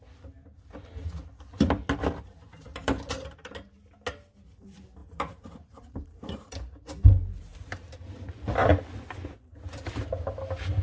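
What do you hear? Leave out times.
Irregular knocks, clicks and rustling from gloved hands handling the drain pipes and pop-up drain linkage inside a bathroom sink cabinet.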